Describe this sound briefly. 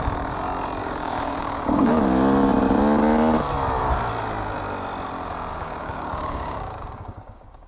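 Enduro dirt bike engine ridden hard, revving up and dropping back again and again under the throttle.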